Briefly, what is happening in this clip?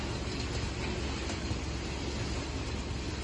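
Waste circuit board recycling machine running, separating ground boards into metal powder and resin fibre: a steady, even rushing noise with a few sharp ticks.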